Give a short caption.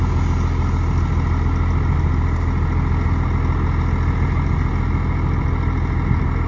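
Diesel engine of heavy earthmoving machinery running steadily.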